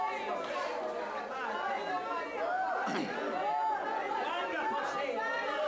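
A congregation praising aloud all at once: many voices calling out and overlapping, with one louder cry about two and a half seconds in.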